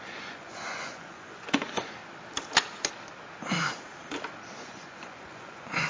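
Gloved hands handling the Mach-E's high-voltage battery junction box as it is lifted out. A soft rustle about half a second in, then a few light clicks and knocks of plastic and metal parts between about one and a half and two and a half seconds in.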